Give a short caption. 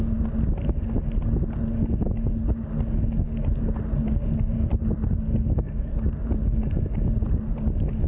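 Heavy wind buffeting on a moving microphone, with a steady low hum underneath.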